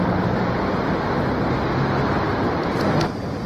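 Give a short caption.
Ganz UV tram pulling away from the stop: a steady rumble of the tram running on its rails with a faint low motor hum, slowly fading as it moves off.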